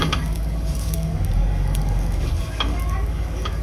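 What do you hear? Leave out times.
Buttered pav buns sizzling on a hot iron tawa as they are turned and pressed down by hand, with several short knocks and scrapes of bread against the pan, over a steady low hum.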